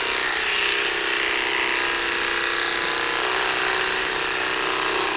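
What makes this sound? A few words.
hair clippers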